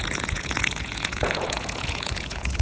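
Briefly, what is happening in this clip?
Water gushing in three short spells, with small clicks and rustles of handling between them.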